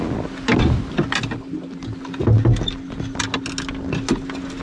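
Footsteps and knocks on a fishing boat's deck: several sharp thumps, the loudest about half a second in and near two and a half seconds in, over a steady low hum.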